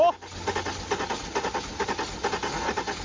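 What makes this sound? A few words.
car engine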